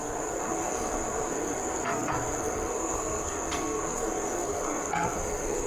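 Crickets trilling steadily in the background, with four short light clicks, the loudest about two and four and a half seconds in.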